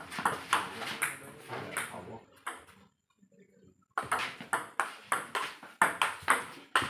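Table-tennis ball clicking off the rubber bats and the table top in a rally, a quick run of sharp ticks about three a second. The ticks break off for about a second near the middle, then start again.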